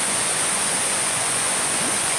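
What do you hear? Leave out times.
Steady forest ambience: an even hiss with a constant high-pitched tone over it, with no distinct calls or knocks.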